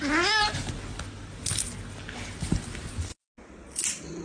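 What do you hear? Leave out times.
Domestic cats meowing: five drawn-out meows, the last three from a ginger cat having its claws trimmed, with sharp clicks of the nail clippers between them.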